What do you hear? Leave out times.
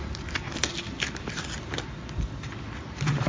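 Cardboard shipping box and its packaging being handled.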